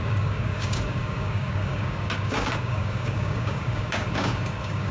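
Kitchen handling noise at the stove: about five light clicks and knocks, two of them close together in the middle and two more near the end, over a steady low hum.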